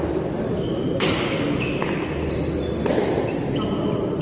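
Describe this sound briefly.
Hard pelota (pelota dura) ball cracking as it is struck and hits the frontón wall in a rally.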